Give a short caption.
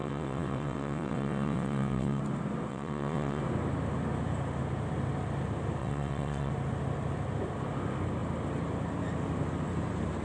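Motorcycle engine running while riding in slow, heavy traffic, its pitch rising and falling with the throttle, over steady road traffic noise.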